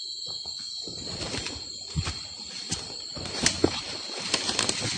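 A steady, high-pitched insect chorus, with scattered clicks and rustles that come more often in the second half.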